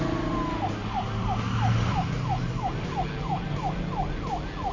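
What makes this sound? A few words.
siren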